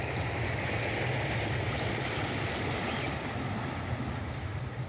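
Small sea waves washing over a rocky shore in a steady wash, with wind rumbling on the microphone.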